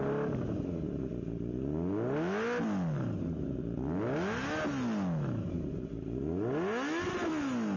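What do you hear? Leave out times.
Kawasaki Z900 inline-four engine through an Akrapovic slip-on exhaust, idling steadily.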